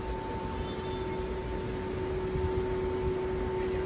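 Steady background hum of an airport terminal entrance: an even wash of noise with two constant tones running through it, and no distinct events.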